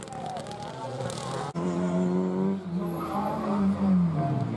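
Rally car engines: first a quieter car going past, then, louder, a rally car approaching under hard acceleration, its engine note climbing and dropping with each gear change.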